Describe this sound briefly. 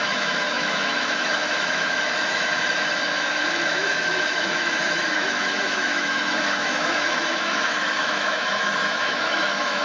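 Hydraulic pump and drive of a radio-controlled Liebherr R 980 scale excavator running with a steady whine as the boom and bucket dig into soil.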